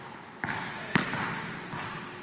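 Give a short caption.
A basketball thudding against a gym floor, with about six sharp bounces spread unevenly and a short echo after each.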